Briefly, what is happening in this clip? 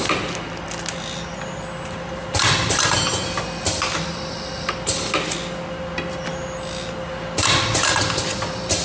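Rotary cup foil sealing machine running through its cycle.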